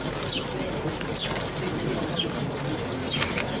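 Pigeons cooing steadily in a loft, with a few short high chirps over them.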